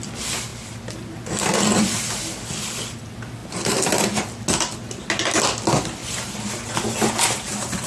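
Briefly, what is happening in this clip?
Packing tape being ripped off a cardboard box and the flaps pulled open, in several short tearing pulls.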